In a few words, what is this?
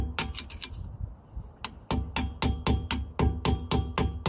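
hammer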